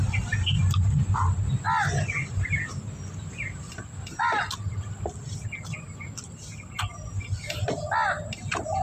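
Crows cawing: three loud, harsh caws a few seconds apart, with fainter small-bird chirps between them.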